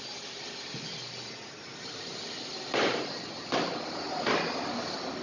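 Three sharp, hard knocks with a short ring after each, starting about halfway through and coming under a second apart, the first the loudest.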